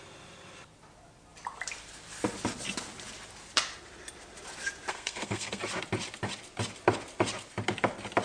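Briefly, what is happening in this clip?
Resin being poured and hand-mixed in plastic cups: a busy clatter of plastic cups, containers and a stirring stick knocking and clicking, with some pouring and stirring.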